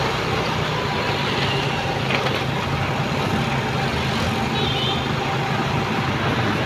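Motorcycle engine running steadily while riding in city traffic, a low hum under road and wind noise.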